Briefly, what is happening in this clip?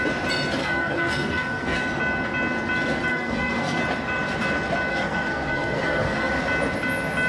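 Canadian Pacific diesel locomotives rolling slowly past with their engines running.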